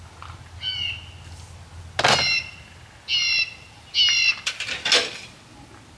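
A bird giving short, level-pitched calls, about four of them, over sharp knocks and clatter of gear being handled at a pickup's tailgate; the loudest knock comes about two seconds in.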